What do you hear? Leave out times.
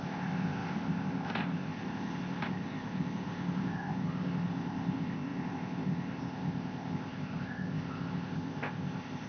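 JCB 3DX backhoe loader's diesel engine running steadily under load while the backhoe arm digs, with a thin whine that comes and goes and a few sharp knocks.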